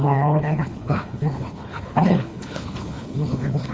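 Dogs play-fighting, a husky puppy wrestling under a larger white dog, with growling whines: a wavering whine-growl for about half a second near the start, then several short growls, the loudest a little after two seconds.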